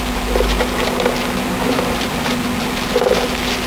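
Young fancy mice scurrying and rustling in wood-shavings bedding, with light scratchy patter and a soft knock about three seconds in, over a steady low hum.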